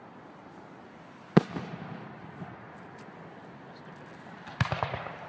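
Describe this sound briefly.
Fireworks bursting in a display.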